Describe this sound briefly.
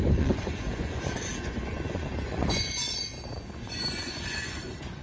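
Freight cars of a long mixed freight train rolling past, with a steady rumble of wheels on rail.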